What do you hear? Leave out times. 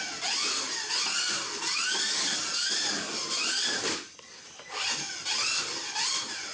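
Kyosho Mini-Z RC car's small electric motor whining in a high pitch, rising again and again as the car accelerates out of corners and dropping back as it lifts off.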